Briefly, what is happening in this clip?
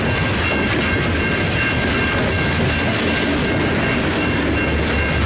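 Coal hopper cars of a freight train rolling past, with the steady rumble and clatter of steel wheels on the rails. A few steady high-pitched tones run over it throughout.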